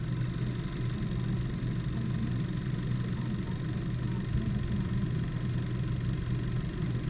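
VW Golf Mk6 1.4 TSI (CAVD) twincharged four-cylinder petrol engine idling steadily.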